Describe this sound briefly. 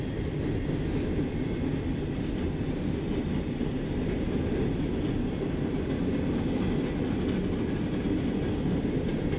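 A freight train of CSX covered hopper cars rolling past close by: a steady, loud low rumble of steel wheels on rail.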